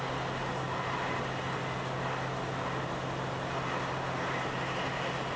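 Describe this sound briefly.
Diesel limited-express railcar running at speed through a tunnel.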